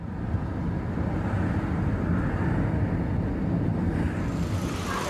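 City street ambience of road traffic, fading in at the start and then steady, with a brighter rushing sound building near the end.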